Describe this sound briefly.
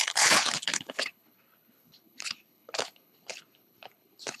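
Foil trading-card pack wrappers crinkling and tearing as packs are opened, in three loud bouts of rustling, with scattered clicks and taps of the cards being handled in between.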